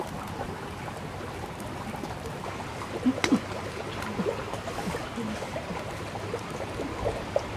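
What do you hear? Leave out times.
Steady trickling water sound.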